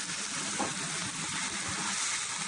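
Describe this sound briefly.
Onions frying in hot oil in a pan: a steady sizzle.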